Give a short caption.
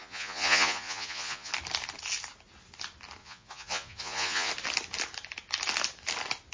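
Plastic candy wrappers crinkling and rustling as hands squeeze, handle and tear open candy packets, in dense irregular crackles.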